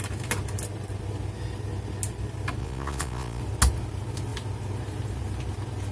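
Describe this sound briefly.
A screwdriver undoing screws in a laptop's underside case: a few scattered light clicks.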